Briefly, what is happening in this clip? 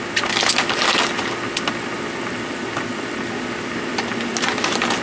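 A metal spoon scooping white powder from a plastic tub and tipping it into a saucepan.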